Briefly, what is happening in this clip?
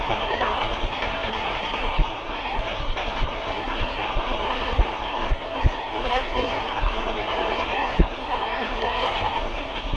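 Deccan Queen passenger coach running at speed, heard at its open doorway: a continuous rush of wheel rumble and wind, with irregular sharp clacks as the wheels cross rail joints and points.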